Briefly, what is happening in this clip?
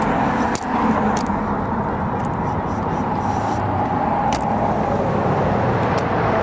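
Road traffic passing on a highway bridge.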